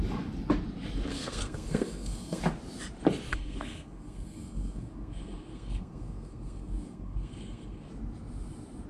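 A few light clicks as rocker arms are handled on a steel bench, then soft scratching strokes of a marker being written on them.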